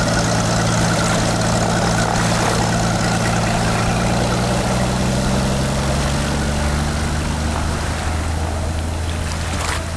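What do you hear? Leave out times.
Cessna 185 Skywagon floatplane's piston engine and propeller running steadily as it taxis on the water.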